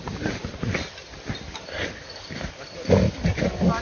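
A golden retriever making short throaty sounds as it rolls and slides on its back over snow, with scraping of the snow beneath it. The loudest run of sounds comes about three seconds in.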